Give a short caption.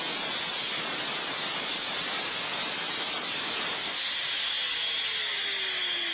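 Electric angle grinder switched on and cutting into a wooden plank with a cutting disc: a loud, steady high whine with rasping grit from the disc biting the wood.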